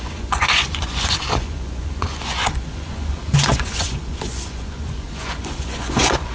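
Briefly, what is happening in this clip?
Rustles, soft knocks and clicks as a laptop and spiral notebooks are handled and slid into a bag.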